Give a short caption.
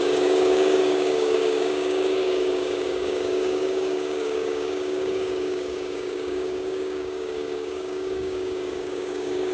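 Heng Long 1/16 RC Panzer IV F-2 tank driving through sand: a steady engine drone from its onboard sound unit, mixed with the whine of its drive motors and steel gearbox.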